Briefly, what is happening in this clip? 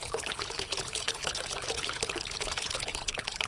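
Steady stream of water pouring from a hollow log spout and splashing into a still pool below.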